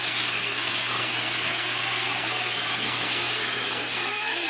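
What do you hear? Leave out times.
Several 1/8-scale nitro truggies' small two-stroke glow-fuel engines buzzing at high pitch together, their notes rising and falling as the trucks throttle up and brake around the dirt track, over a steady low hum.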